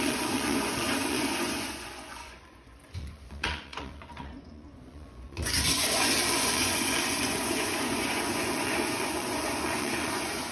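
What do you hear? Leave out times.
A Sloan flushometer urinal flushing with a long rush of water that tapers off.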